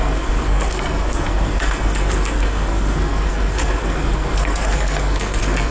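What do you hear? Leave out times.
Computer keyboard keys clicking in short bursts of typing with pauses between.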